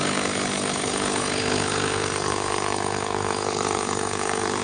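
Bosch hammer drill with a diamond core bit running steadily as it cuts a 2-inch hole through the brick veneer and block foundation wall.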